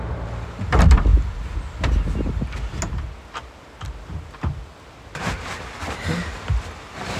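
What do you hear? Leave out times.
Steady low drone of a car's engine and road noise heard from inside the cabin while driving.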